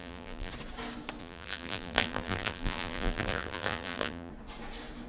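Paper instruction manual rustling and crinkling as it is handled and set down, with scattered light clicks and taps, dying away near the end.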